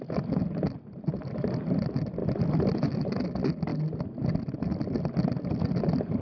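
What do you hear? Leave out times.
Mountain bike riding over a dirt singletrack, heard from a camera on the bike: a continuous rumble of the tyres and rushing air, broken by constant clicks and rattles of the bike jolting over roots and bumps.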